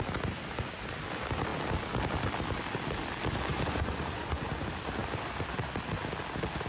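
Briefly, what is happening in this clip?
Fireworks display at full intensity: a dense, unbroken barrage of rapid crackling and popping bursts over low booms.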